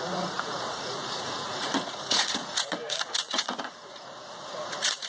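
Metallic clicks and clacks of a rifle action being worked while the rifle is unloaded and cleared, in two bursts of quick clicks about two seconds in and again about five seconds in.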